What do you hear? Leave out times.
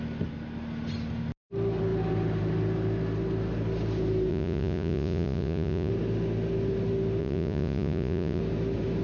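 Farm machine's engine running steadily while scraping up manure.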